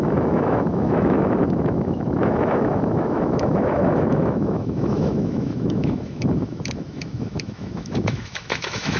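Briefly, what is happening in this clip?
Indistinct voices over a steady outdoor noise.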